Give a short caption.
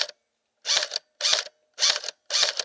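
Airsoft electric rifle (AEG) firing nine semi-automatic shots, each a short mechanical whir-and-crack of the motor and gearbox.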